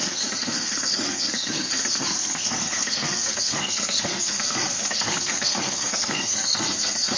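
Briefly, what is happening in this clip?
22-horsepower Pakistani 'Kala' desi diesel oil engine running steadily, its heavy flywheel turning, with an even, rapid beat of firing strokes. A dense high-pitched chatter runs over it throughout.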